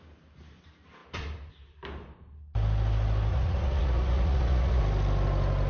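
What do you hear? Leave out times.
A few knocks and clatters of long wooden boards being handled and stacked.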